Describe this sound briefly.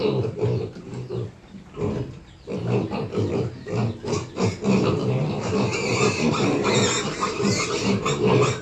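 A pen of weaned piglets grunting and squealing together.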